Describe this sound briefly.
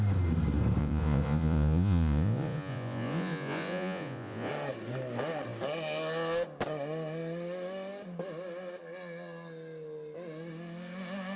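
Rally cars passing one after another at full throttle, engines revving up and dropping through gear changes with pops, and tyres squealing as the first car, a Ford Escort Mk2, slides through a wet tarmac hairpin.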